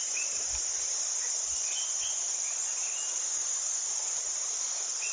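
Steady high-pitched drone of insects in the forest, with a few short bird chirps scattered through it.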